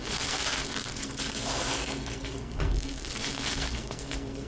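Plastic bag crinkling and rustling as it is handled, with a knock about three seconds in.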